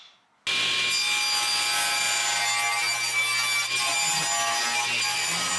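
Table saw ripping a board to trim its edge, the spinning blade cutting steadily through the wood over the hum of the motor. The cut starts abruptly just under half a second in, after a short, quieter stretch.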